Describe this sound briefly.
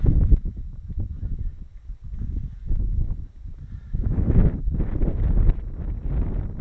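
Work boots stepping along a riveted steel bridge girder, making a run of irregular low thuds.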